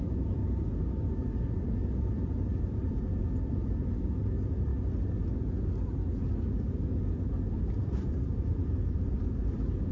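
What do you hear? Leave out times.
Airbus A320neo's CFM LEAP-1A engines at takeoff thrust during the takeoff roll, heard from inside the cabin: a loud, steady low rumble with a faint steady whine above it, as the aircraft accelerates down the runway toward rotation.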